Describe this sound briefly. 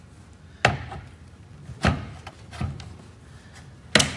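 Hard knocks and thuds as the parts of a floor edger, its dust tube and bag fitting among them, are handled and set against a wooden workbench. There are about six sharp knocks at uneven intervals.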